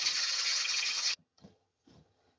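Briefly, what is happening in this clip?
Pressure cooker lid knocking and clicking as it is put on and closed.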